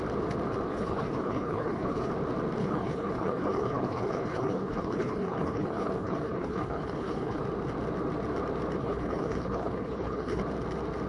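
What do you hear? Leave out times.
Roland Aircraft Z602 ultralight's engine and propeller running steadily in cruise flight, an even drone heard from inside the cockpit.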